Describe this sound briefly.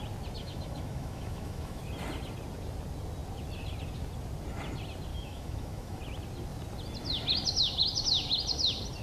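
Wild birds calling in spring woodland.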